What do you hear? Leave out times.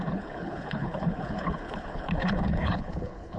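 Underwater noise from a scuba dive: a diver's regulator breathing.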